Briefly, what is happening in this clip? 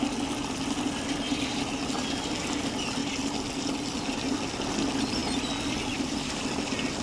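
A steady stream of liquid trickling and pouring.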